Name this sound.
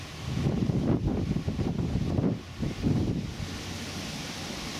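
wind noise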